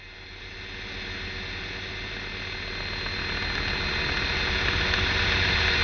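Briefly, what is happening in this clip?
Small rescue helicopter running on the ground with its rotor turning steadily.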